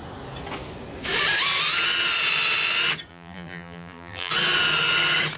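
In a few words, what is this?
drill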